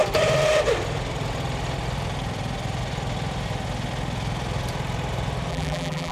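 Honda portable generator's small engine running steadily on fresh oil, test-run right after an oil change. A short, louder noise with a brief steady tone comes in the first second.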